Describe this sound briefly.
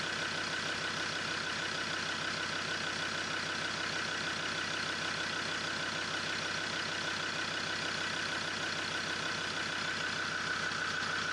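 2015 Ford Ranger's 3.2-litre five-cylinder Duratorq turbo-diesel idling steadily, heard from the open engine bay.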